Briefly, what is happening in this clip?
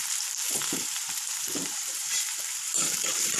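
Sliced onions and green chillies sizzling in hot oil in a steel kadai, with scattered knocks and scrapes as potato pieces go in and a ladle stirs against the pan.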